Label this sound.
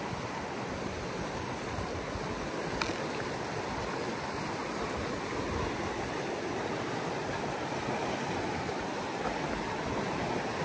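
rapids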